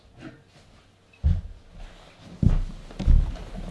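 Low thumps and bumps of a person sitting down at a desk and leaning on it: one about one and a half seconds in, then two heavier ones near the end, after a quiet start.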